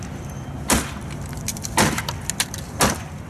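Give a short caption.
TOPS Bushcrafter Kukuri 7, a heavy quarter-inch-thick 1095 carbon steel kukri, chopping into the weathered wooden slats of an old pallet.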